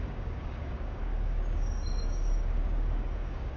6591 Seville Road - Bus stopping outside the Co-Op
Taken using a Zoom H4n in the courtyard of 6591 Seville listening to the bus pulling up to its stop.
Santa Barbara County, California, USA, 24 October 2019